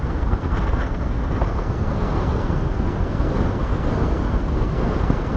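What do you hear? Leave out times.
Motorcycles running at highway speed, heard from a moving bike: a steady, dense rush of wind, engine and road noise with no breaks or changes.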